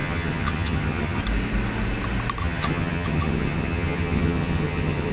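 Steady low background hum of a workshop, with a few scattered light sharp clicks.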